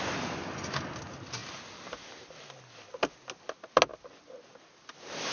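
Nylon sleeping bag and clothing rustling as a man shifts about in a car, then two sharp clicks of the car's interior dome-light switch as the light is turned off, and more rustling near the end.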